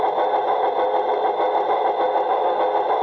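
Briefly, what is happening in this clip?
LGB G-scale model Mallet steam locomotive's electric drive motor and gearing whirring steadily as it runs along the track, heard from inside its cab.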